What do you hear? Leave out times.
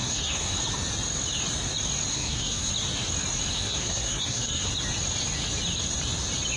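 A steady, dense chorus of high-pitched chirps and trills.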